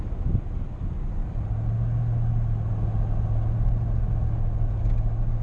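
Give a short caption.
A car being driven on a road, heard from inside: a steady low engine drone over tyre and road noise.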